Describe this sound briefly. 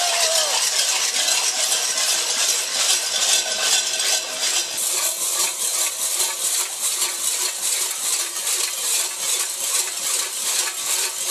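Continuous metallic jingling and clattering from a walking procession of masked devils in sheepskin and straw costumes.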